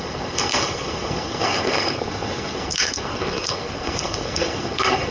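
A plastic fork clicking and scraping against a tray as loaded fries are picked up, with soft chewing between a few sharp clicks, a cluster of them near the end.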